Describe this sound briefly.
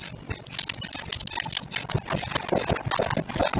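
Hands squeezing and kneading soft pie-crust dough in a bowl.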